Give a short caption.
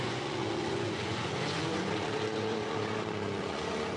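Several demolition derby minivans, trucks and SUVs with their engines revving hard together, pitch rising and falling as they drive and ram. Occasional sharp bangs of crumpling sheet metal are heard as the vehicles collide.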